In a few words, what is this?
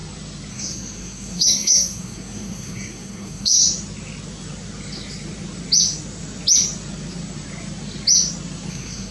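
bird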